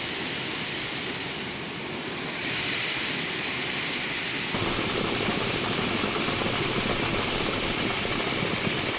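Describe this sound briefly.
Grain-handling machinery running while a truck is unloaded.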